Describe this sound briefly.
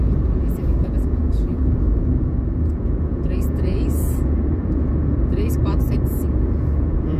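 Car driving on an asphalt road, heard from inside the cabin: a steady low rumble of engine and tyre noise with a faint steady hum, and scattered short clicks.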